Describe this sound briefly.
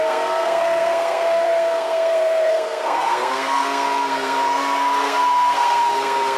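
McCulloch BVM 240 blower-vac running hard.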